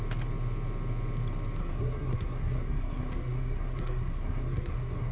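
Computer keyboard keys clicking in scattered, irregular taps, a few in quick succession, over a steady low electrical hum.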